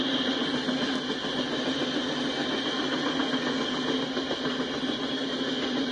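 Freight cars rolling past on the rails: a steady rumble and hiss of steel wheels on track, with no breaks or separate bangs.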